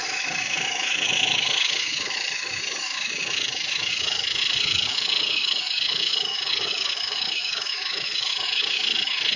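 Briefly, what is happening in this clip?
Small electric motors and gearboxes of toy tractors whining steadily while they strain against each other in a tug-of-war.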